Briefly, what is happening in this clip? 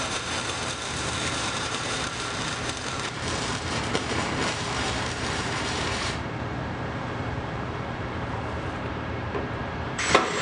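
Titanium Flux 125 flux-core wire welder laying beads, its arc crackling in several bursts.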